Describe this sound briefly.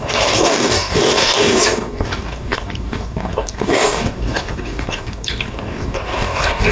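Close-miked eating of clam kalguksu: wet chewing and mouth clicks throughout.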